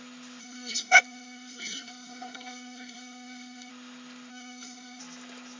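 Screwdriver tightening wires into a small screw terminal: light scraping and handling noises, with one short, sharp squeak about a second in, over a faint steady hum.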